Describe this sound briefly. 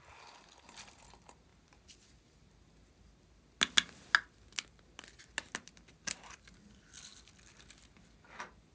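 Hands handling small plastic cases and a squeeze tube: scattered clicks, taps and crinkly rustles.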